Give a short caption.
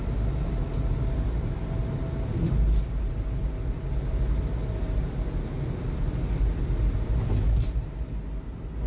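Car road and tyre noise heard from inside the cabin while driving: a steady low rumble with a faint hum, broken by a few short thumps.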